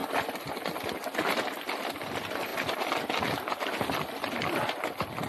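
Mountain bike rattling down a rough trail: tyres crunching over stones and the bike knocking in rapid, irregular clicks.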